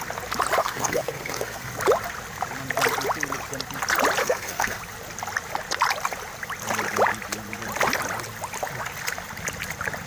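Pond water splashing and plopping as fish stir the surface: short, irregular splashes and bubbly pops, a few a second.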